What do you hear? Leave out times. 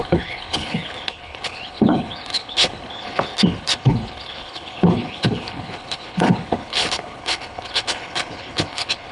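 Short sawn wooden boards being handled and stacked on a plank floor, knocking against each other and the deck in irregular single knocks, some louder than others.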